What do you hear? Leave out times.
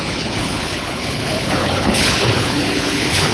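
An 800-ton Sumitomo hot forging press and its shop running with a steady, loud mechanical rumble. Several short sharp sounds are spread through it.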